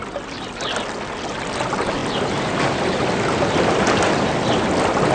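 Running water, a steady rushing with faint splashes in it, growing gradually louder.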